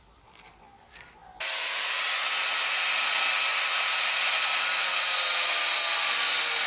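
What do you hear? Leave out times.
Angle grinder with a cut-off disc cutting through steel rebar held in a vise.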